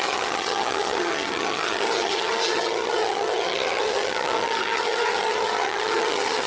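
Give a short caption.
A pack of winged sprint cars racing: several engines running together, their pitches overlapping and rising and falling continuously as the cars lap.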